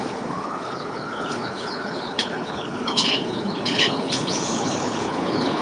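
Small birds chirping in short high calls over a steady outdoor hiss. A faint single tone rises slowly and fades out about halfway through.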